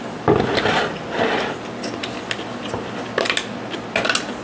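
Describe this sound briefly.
Chewing a mouthful of food, soft and close, with faint wet mouth sounds.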